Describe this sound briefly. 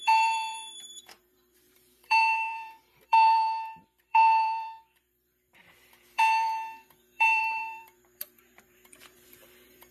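The pull station's handle is yanked with a sharp click.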